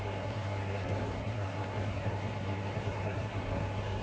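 Steady low electrical hum with faint steady tones and hiss: the background room tone of a courtroom microphone feed in a pause in speech.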